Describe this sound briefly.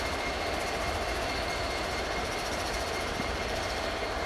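CN freight train passing close by: diesel locomotives and stack cars rumbling over the rails, with a steady high-pitched whine running over the rumble.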